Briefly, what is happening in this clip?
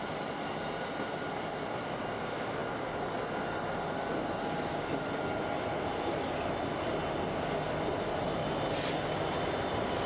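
Freight train led by EMD two-stroke diesel locomotives approaching and growing steadily louder, the engines rumbling, with a steady high-pitched wheel squeal over it.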